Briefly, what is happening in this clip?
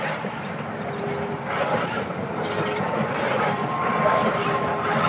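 LMS 'Black Five' 4-6-0 steam locomotive pulling away with its train, its exhaust beats and running noise growing steadily louder.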